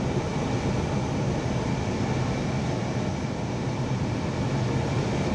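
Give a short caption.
Steady flight-deck noise of an Airbus A320 on final approach: the rush of air over the airframe and the hum of the engines and cockpit ventilation, even and unbroken.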